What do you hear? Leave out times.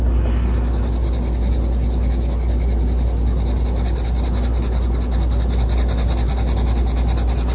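Caran d'Ache Luminance coloured pencil scratching on paper in steady back-and-forth strokes as a colour swatch is filled in, over a steady low hum.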